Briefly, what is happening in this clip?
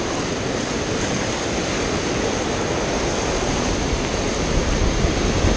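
Surf washing and breaking against a rocky shoreline and a concrete breakwater, a steady rushing noise, with wind buffeting the microphone in gusts.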